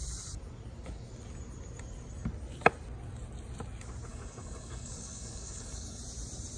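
Outdoor insect chorus: a steady high-pitched buzzing heard at the start and again from about four and a half seconds in. A single sharp knock about two and a half seconds in is the loudest sound.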